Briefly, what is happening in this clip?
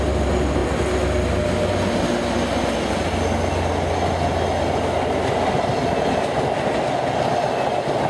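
VIA Rail passenger train passing close by: diesel locomotive drone and wheels clattering over the rail joints.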